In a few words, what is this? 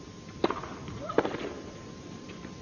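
tennis racket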